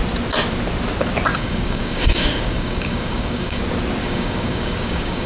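A handful of sharp taps and clicks of a baby's hand slapping and grabbing at food on a plastic high-chair tray, one of them with a dull thump about two seconds in.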